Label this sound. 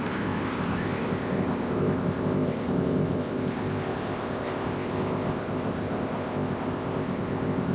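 vehicle wind noise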